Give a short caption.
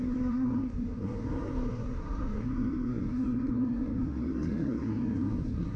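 Cabin sound of a 2004 Honda Civic Type R EP3 race car's 2.0-litre four-cylinder engine at racing speed, held at high revs.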